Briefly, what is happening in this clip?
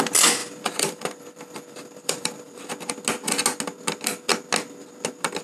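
Irregular clicks, taps and light scrapes of small plastic camera parts as the Canon EOS 650D's flip-out LCD screen panel is handled and fitted to the body.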